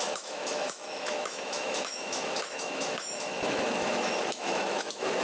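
Hammer blows forging a red-hot axe head on a steel anvil, about two strikes a second, each with a bright metallic ring.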